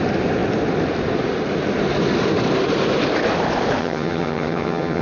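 Salt water sloshing as a cleaned mud crab is rinsed by hand, with wind rushing on the microphone. It swells a little louder for a second or so midway.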